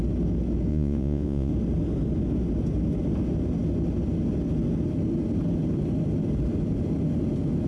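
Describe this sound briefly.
Cabin noise of a Boeing 737-700 on its takeoff roll and initial climb: the CFM56-7B engines at takeoff thrust over heavy runway rumble, heard from a window seat over the wing.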